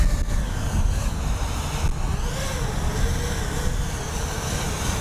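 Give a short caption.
Wind buffeting the microphone with a low rumble, over the buzz of a 5-inch FPV quadcopter's propellers whose pitch wavers up and down with the throttle.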